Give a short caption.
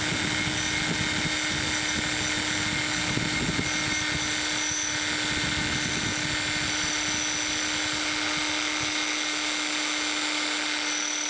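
Electric drill running at a steady pitch, its twist bit grinding slowly into the edge of a cement board.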